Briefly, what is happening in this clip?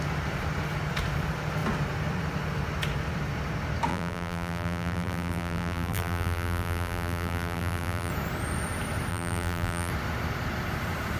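A large engine idling steadily, a low, even hum with a few faint clicks over it.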